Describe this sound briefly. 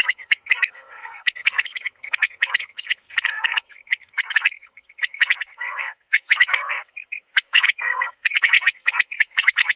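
Quail (batair) calling.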